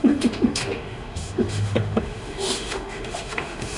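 Playing cards being dealt from a dealing shoe onto a felt blackjack table: a scattering of soft clicks and taps, with a few brief murmured voices over a low steady hum.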